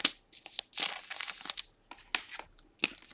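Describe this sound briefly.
Trading card packs being torn open and their wrappers crinkled, with cards being shuffled and handled. The sound comes as scattered short rustles and clicks with brief quiet gaps.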